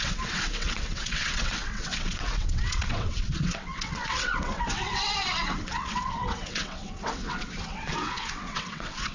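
Goats bleating several times, with quivering, wavering calls, and a low rumble about two and a half to three and a half seconds in.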